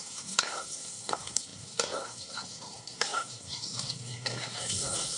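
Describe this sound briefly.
Prawns frying in hot oil in a karahi, the oil bubbling and sizzling. A metal spoon clinks against the pan and a steel bowl several times as the fried prawns are lifted out.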